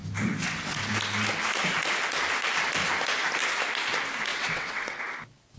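Audience applauding, starting about half a second in and cutting off suddenly near the end.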